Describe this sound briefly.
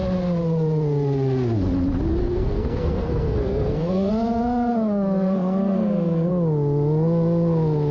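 Drone motors and propellers whining, heard from the onboard camera.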